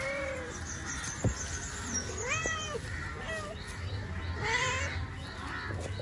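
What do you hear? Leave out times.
Kittens meowing repeatedly.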